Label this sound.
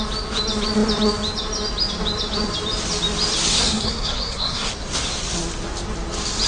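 insect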